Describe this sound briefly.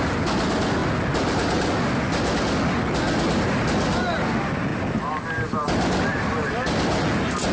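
Shipboard deck-mounted guns firing repeated single shots and short bursts over a steady background noise.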